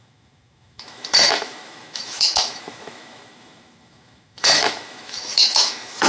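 Spring-loaded desoldering pump snapping and being re-cocked while desoldering an inductor from a switching power supply board: a series of sharp snaps and clicks, the loudest about one and a half seconds in, then two close together, and another cluster near the end.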